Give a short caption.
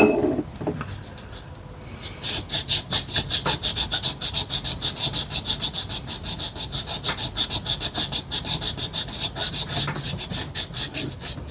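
Hand-held abrasive rubbed over the primed die-cast metal of a model truck, flatting the undercoat.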